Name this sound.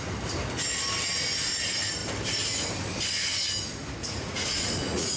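train wheels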